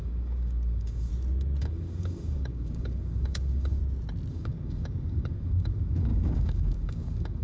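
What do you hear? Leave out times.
Car driving and turning, heard from inside the cabin.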